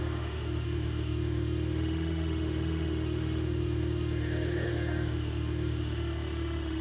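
Volkswagen Mk7 Golf GTI's 2.0-litre turbocharged four-cylinder idling steadily, just after its first start following reassembly.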